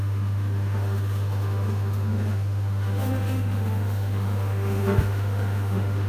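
Honeybees buzzing around an open hive, individual bees' wingbeat tones wavering in pitch over a steady low hum. Two short soft knocks come about five seconds in and just before the end.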